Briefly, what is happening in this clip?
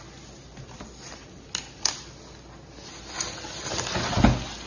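Plastic wrapping around a boxed air fryer rustling and crinkling as it is pulled back by hand, with irregular small clicks and handling noises.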